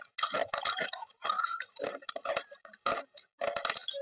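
Pieces of baked clay pot being bitten and chewed: an irregular run of sharp, crackling crunches.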